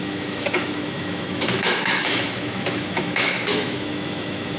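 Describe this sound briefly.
Hands working fabric at a Brother industrial sewing machine.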